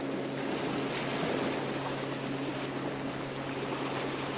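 A motorboat engine running steadily at a constant pitch, a low even hum over a steady hiss of wind and water.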